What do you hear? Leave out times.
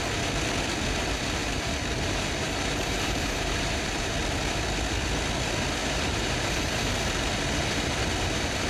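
Motorcycle on the move.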